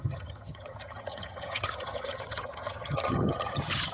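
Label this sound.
wind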